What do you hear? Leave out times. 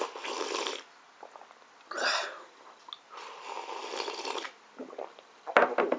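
A person drinking from a mug: a series of noisy gulps and breaths.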